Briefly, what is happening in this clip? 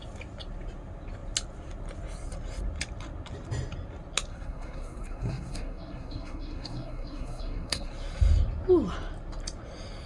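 Close-miked eating by hand: chewing of chicken curry and rice, with many short mouth clicks and smacks and a few low thumps.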